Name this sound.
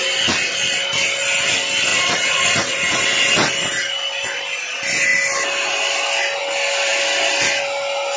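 power tool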